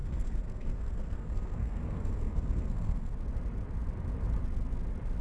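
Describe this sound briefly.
Classic car driving at a steady speed, heard from inside the cabin: a constant low rumble of engine, tyres and road.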